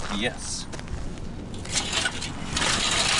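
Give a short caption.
Junk being handled by hand: scattered light knocks and clicks of metal and plastic.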